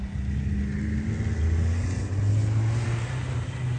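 Snowmobile engine running, its revs rising through the middle and then holding steady as it gets louder.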